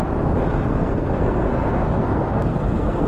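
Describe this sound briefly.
Riding noise on a motorcycle at around 45 km/h: wind rushing over the microphone with the bike's engine running steadily underneath.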